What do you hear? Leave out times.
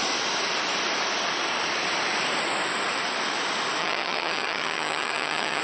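Handheld gas torch burning with a steady hiss, heating the copper-to-brass joint of a hose bib for soldering.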